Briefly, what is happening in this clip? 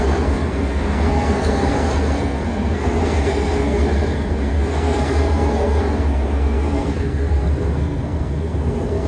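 Freight train of autorack cars rolling past close by: a steady rumble of steel wheels on rail, with a wheel squeal that comes and goes.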